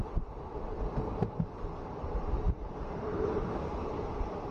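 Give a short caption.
Passenger train running at speed, heard from an open coach doorway: the steady noise of wheels on the rails mixed with wind buffeting the microphone in uneven low gusts.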